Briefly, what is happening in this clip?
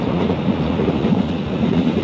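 Seoul Subway Line 4 electric commuter train running on the line, its wheels clattering over the rail joints.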